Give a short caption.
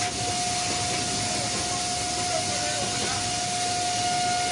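Train running on the track with its locomotive horn sounded in long, steady blasts over the rumble.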